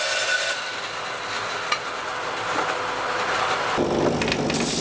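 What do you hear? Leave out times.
Bandsaw running with a steady whine as its blade cuts through wood pieces.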